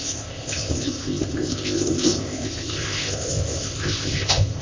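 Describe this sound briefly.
Water running from a kitchen faucet's pull-down sprayer into a stainless steel sink as dishes are rinsed under it, with a few sharp knocks.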